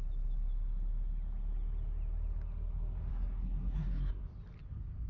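A steady low rumble on the microphone, then near the end a sudden loud splash as a fish strikes a topwater rat lure at the surface.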